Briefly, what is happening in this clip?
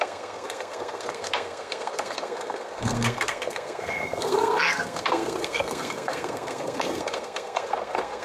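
Fire crackling steadily, a soft hiss studded with frequent sharp pops and snaps.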